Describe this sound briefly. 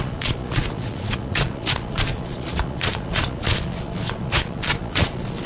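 A tarot deck being shuffled overhand by hand.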